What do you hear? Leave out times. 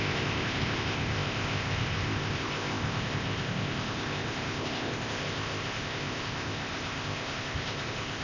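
Mercedes-Benz OF 1318 bus's six-cylinder diesel engine running.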